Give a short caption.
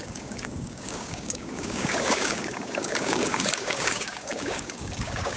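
A hooked black sea bream thrashing and splashing at the surface as it is drawn through the shallows, in irregular splashes, with wind noise on the microphone.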